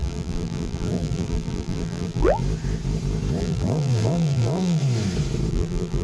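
Kawasaki Ninja ZX-6R's inline-four engine, just started, being blipped on the throttle in repeated short revs, several in quick succession between about three and a half and five seconds in, then settling to a steady idle. Twice a short sharp chirp cuts through, once rising and once falling at the end.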